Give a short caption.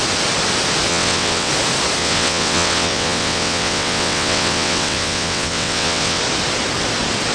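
Category three hurricane wind with heavy wind-driven rain, a dense, steady rushing noise that never lets up.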